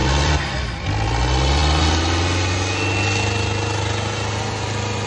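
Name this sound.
tractor engine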